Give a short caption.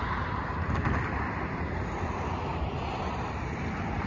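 Road traffic.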